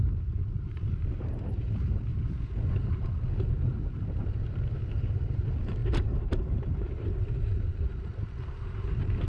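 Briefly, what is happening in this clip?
Mountain bike coasting and bouncing down a rough dirt-and-gravel singletrack: wind buffeting the camera microphone, tyres on loose stones and the bike rattling, with scattered sharp knocks over bumps.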